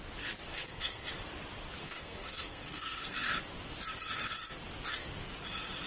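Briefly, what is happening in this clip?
Adjustable safety razor with a Treet 7 Days Platinum blade scraping through a week's stubble under shaving lather: a run of short, quiet rasping strokes. It cuts without tugging.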